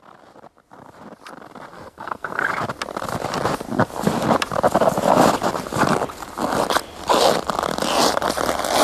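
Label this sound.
footsteps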